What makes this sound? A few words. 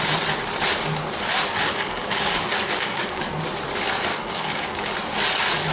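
cord handling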